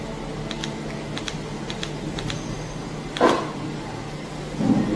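Small plastic buttons on a pedometer clicking as they are pressed, a series of light clicks, several in quick pairs. A single dull knock about three and a half seconds in, then handling rustle near the end.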